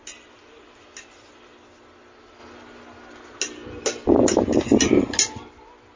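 Eating at the table: forks tap and clink on plates a few times, then about four seconds in comes a louder stretch of spaghetti being slurped and chewed.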